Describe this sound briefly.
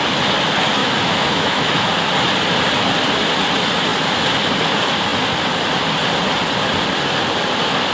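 Steady rushing of whitewater from a standing wave in tidal rapids, an even, unbroken roar of fast-moving seawater.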